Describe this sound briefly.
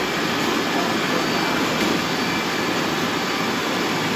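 Many robot vacuums running at once on a hard tile floor: a steady whir of their suction motors and brushes.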